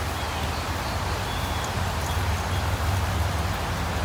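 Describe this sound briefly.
Steady hiss of light rain falling on the garden's foliage and lawn, over a low rumble, with a few faint high bird chirps now and then.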